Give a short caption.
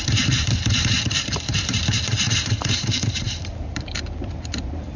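Metal aluminum pedal pad and its hardware clinking and scraping as it is fitted over a car's brake pedal.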